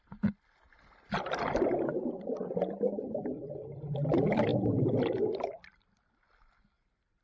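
Pool water splashing and gurgling right at the microphone for about four seconds, after a brief knock near the start.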